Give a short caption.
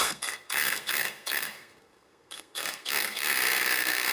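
Milwaukee SDS Plus rotary hammer drilling into a cinder-block wall in hammer mode. It starts with a string of short bursts, pauses briefly.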